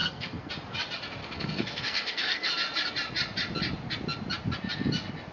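Birds calling: many short calls packed close together and overlapping, growing quieter near the end.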